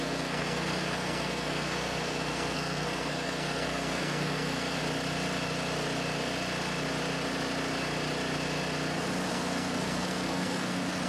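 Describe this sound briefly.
Small single-cylinder snowblower engine running steadily at a constant speed.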